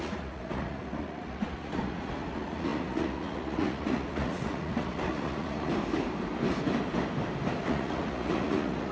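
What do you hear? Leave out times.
R46 subway train pulling out of the station.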